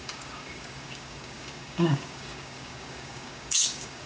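Close-up eating sounds of a man working through crab legs: a few faint clicks, a short murmured "mm" of relish about halfway, and near the end a brief, sharp hiss, the loudest sound here.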